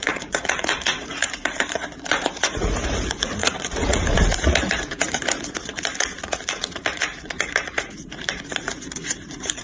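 Irregular crinkling and sharp crackling of a paper tea packet as a lovebird grips it in its beak and tugs it through a narrow gap.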